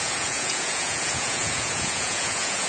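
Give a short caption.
Heavy monsoon rain pouring steadily onto flat concrete rooftops and leafy trees, a dense even hiss. A low rumble comes and goes in the first two-thirds.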